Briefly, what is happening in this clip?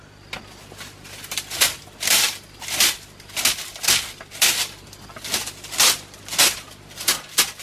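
Sharp clicks and light knocks of bamboo and wood being handled, coming in irregular clusters, some with a short hollow ring, over a faint steady low hum.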